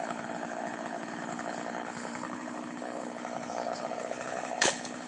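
1985 Poulan two-stroke chainsaw with a 20-inch bar running at a steady, even speed, with one sharp knock just before the end.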